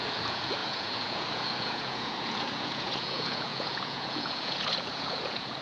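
Steady wash of water noise on a flooded street, with a car driving slowly through the floodwater, its tyres pushing and splashing water.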